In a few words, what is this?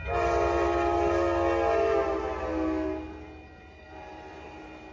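train horn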